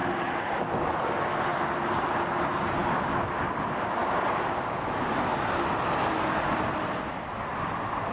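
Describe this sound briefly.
Motorway traffic going by: continuous tyre noise and the diesel engines of lorries and cars, with engine hums that drop in pitch as vehicles pass.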